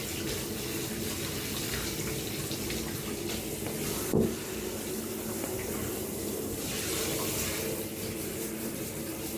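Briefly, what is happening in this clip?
Water running steadily from a tap into a bath while a puppy is washed.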